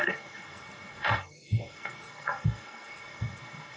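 Computer mouse clicking while working through a menu: one sharp click about a second in, then several soft low taps.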